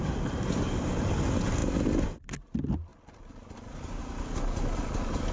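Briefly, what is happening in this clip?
Enduro dirt bike engine running as the bike is ridden over rough forest trail.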